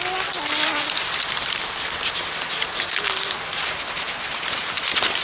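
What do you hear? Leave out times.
Hand and drawing tool scratching and rubbing on paper: an uneven run of short scrapes over a steady hiss.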